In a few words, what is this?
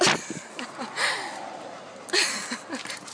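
car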